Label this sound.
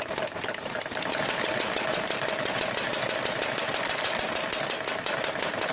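power hammer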